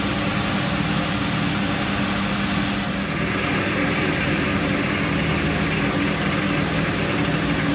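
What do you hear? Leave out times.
Metal lathe running under power with a steady motor and gearbox hum while a large twist drill in the tailstock is fed into a cast-iron casting held in a four-jaw chuck.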